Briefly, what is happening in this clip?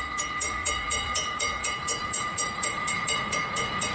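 Level-crossing warning bells ringing in a fast, even rhythm while a Stadler GTW diesel multiple unit passes.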